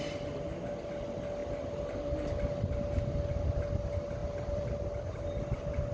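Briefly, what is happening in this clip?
Class 345 electric train at the platform, giving off a steady humming tone over a low rumble.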